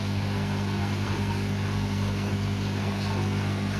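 A steady low hum from a running machine, with an even hiss over it and no breaks or changes.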